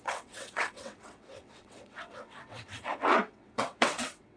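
Kitchen knife sawing back and forth through a crusty toasted baguette sandwich, the crust crunching with each stroke. The strokes stop about four seconds in.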